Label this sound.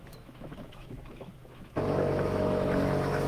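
boat motor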